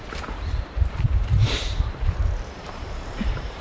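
Wind rumbling on the microphone, with irregular low thuds of footsteps along a woodland track. A short, brighter rustling noise comes about halfway through.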